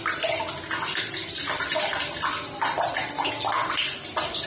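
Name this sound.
running water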